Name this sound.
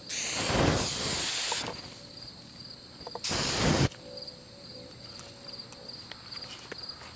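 flame jet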